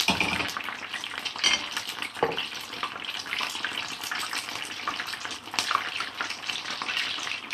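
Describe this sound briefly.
Battered fish pieces deep-frying in hot oil: a steady sizzle of fine crackling.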